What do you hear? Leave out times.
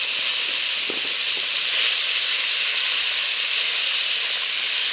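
Floured chicken pieces frying in hot oil in a large pot: a steady sizzle.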